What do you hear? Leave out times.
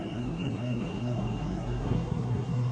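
Sydney Trains double-deck electric train standing at the platform with a steady low hum from its onboard equipment.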